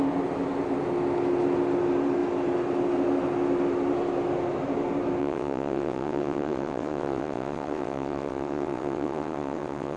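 JR West 117 series 7000-subseries electric train rolling past along the platform: a steady running hum with two held tones over the noise of the cars, easing slightly toward the end.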